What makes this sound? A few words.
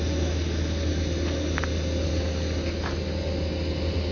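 engine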